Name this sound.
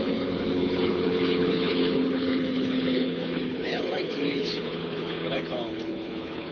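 engine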